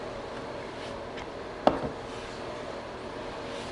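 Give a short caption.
Metal hand plane being worked along the side of a dovetailed wooden drawer, a steady scraping of the sole and blade on the wood with occasional sharp knocks. The drawer side is being trimmed to fit its opening.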